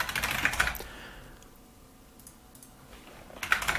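Typing on a computer keyboard: a quick run of keystrokes, a pause of a couple of seconds, then another short burst of keystrokes near the end.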